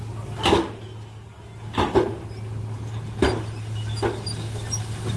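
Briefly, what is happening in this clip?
Diesel dump truck engines running with a steady low hum while the raised tipper beds unload soil, the hum breaking off and picking up again several times.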